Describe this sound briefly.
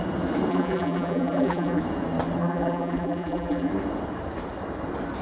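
Irish Rail 8300-class DART electric multiple unit arriving and running past at slowing speed, its wheels clicking over the rail joints. It grows louder as it draws close, with brief wheel squeals and a whine that falls in pitch as the train slows.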